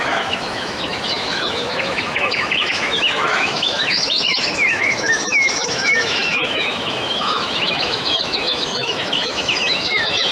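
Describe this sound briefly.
Several songbirds singing at once, a faint, continuous mix of overlapping trills, chirps and whistled phrases.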